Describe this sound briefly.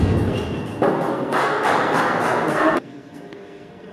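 Table tennis rally: the ball clicks sharply off paddles and table in quick runs of hits.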